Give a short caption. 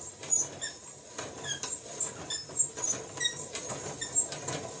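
A barrel reamer turning and cutting inside a rifle barrel, squealing and chattering metal on metal.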